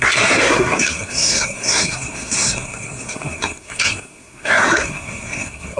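A person eating fried instant noodles (mie goreng) close to the microphone: chewing and slurping mouth noises in irregular bursts, the loudest about half a second in.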